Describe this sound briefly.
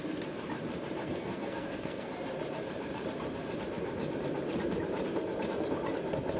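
Wheels of a ride-on scale railway train rumbling and clacking over the track, heard from aboard a riding car.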